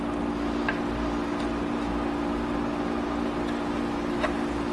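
Steady low room hum from shop equipment, with two faint clicks of a screwdriver working small screws in the milling machine's spindle housing, about a second in and again about four seconds in.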